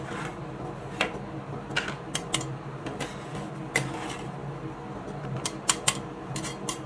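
Metal spatulas scraping and tapping on the steel cold plate of a rolled-ice-cream pan, gathering leftover frozen bits and pushing them into a paper cup: irregular sharp clicks of the blades with a few short scrapes.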